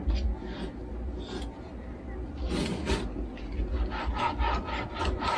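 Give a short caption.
Chef's knife cutting raw chicken breast into chunks on a thin plastic cutting mat.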